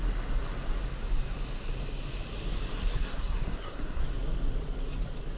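Ocean surf breaking and washing around a stand-up jet ski in shallow water, under heavy wind rumble on the microphone.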